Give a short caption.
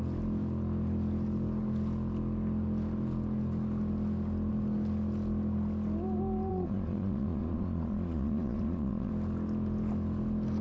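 Suzuki 2.5 hp single-cylinder four-stroke outboard running steadily at speed, pushing a small kayak with water rushing along the hull.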